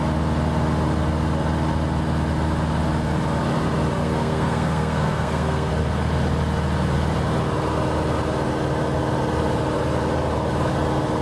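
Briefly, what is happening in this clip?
Cessna 180's six-cylinder Continental O-470 engine and propeller droning steadily in flight, heard from inside the cabin.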